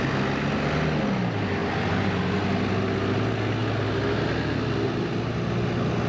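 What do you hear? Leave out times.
Engines of off-road 4x4 vehicles running as they work over rough grassy slopes and dirt tracks.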